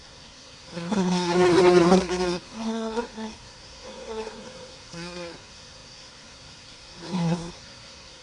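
A flying insect buzzing close to the trail camera's microphone in several passes. The first, about half a second in, is the loudest and longest; four shorter buzzes follow, the last near the end.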